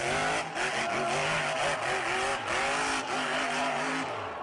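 Tube-frame off-road buggy's engine revving hard, its pitch climbing in steps and dropping back several times as the big tyres spin and fling dirt, with a rush of noise from the spray over it. The engine note falls away about four seconds in.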